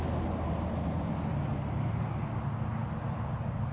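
Road traffic noise: a steady rush with a low engine drone.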